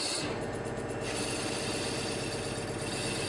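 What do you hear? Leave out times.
CNC lathe turning a metal part: a steady mechanical whine and hiss of the running spindle and cutting tool.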